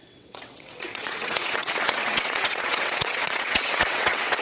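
Audience applauding, swelling about a second in, with sharp claps close at hand standing out over the rest.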